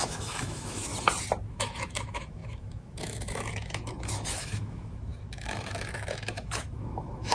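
Book-page paper rustling and rubbing in short stretches as the pieces are handled and positioned, with a few light taps.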